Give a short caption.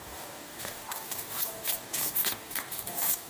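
A deck of tarot cards being shuffled by hand.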